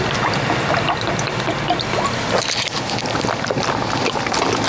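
Gulping and swallowing as a man drinks water from a shaker cup to wash down a dry scoop of pre-workout powder, with scattered small clicks and mouth noises over a low steady hum.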